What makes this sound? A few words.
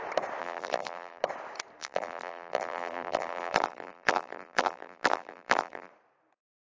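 pistol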